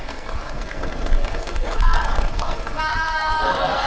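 Outdoor crowd sound just after a brass band's number: scattered clapping and sharp clicks over a low rumble, with voices calling out. About three seconds in, several voices hold long calls together.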